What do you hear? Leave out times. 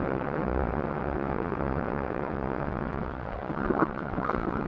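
Heavy rain pouring in a steady downpour.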